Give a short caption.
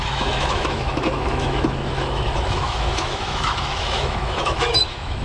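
MTZ-82 Belarus tractor's four-cylinder diesel engine running steadily, heard from inside the cab, with frequent clicks and rattles from the cab and implements.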